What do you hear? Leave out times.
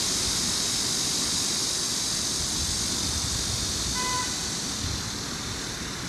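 Steady outdoor ambience.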